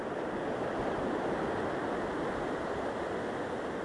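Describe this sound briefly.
Ocean surf washing and breaking over rock ledges, a loud continuous rush.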